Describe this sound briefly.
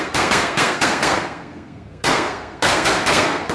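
A 5000-wala string of firecrackers (Gnanavel Fireworks blue tube) bursting in a rapid, continuous chain of bangs, like machine-gun fire. It breaks off in a few short lulls.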